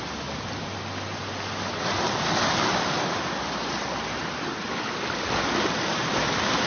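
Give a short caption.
Ocean surf breaking over a rocky shore.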